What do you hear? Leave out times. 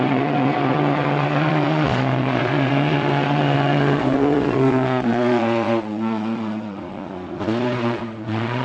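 Small Fiat 500 race car engine revving hard as the car climbs past. The engine note rises through the gears.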